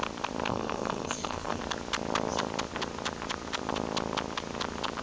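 Kitten purring steadily while suckling. Its mouth makes quick wet clicks, about five a second, over the purr.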